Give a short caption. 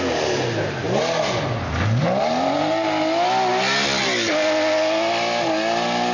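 Rally car engine at full throttle on a gravel stage.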